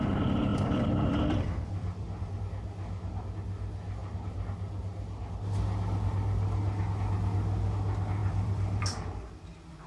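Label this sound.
washing machine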